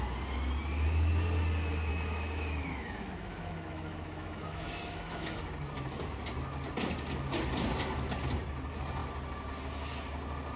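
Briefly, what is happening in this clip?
Peterbilt 320 garbage truck with an Amrep HX-450 automated side-loader arm at work: the engine revs up and down, rising and falling in pitch, as the hydraulic arm lifts and dumps a cart.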